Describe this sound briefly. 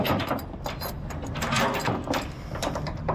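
Knocks, clanks and rattles of gear and a door or compartment being handled, over a low engine rumble.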